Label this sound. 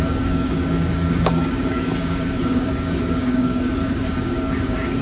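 hum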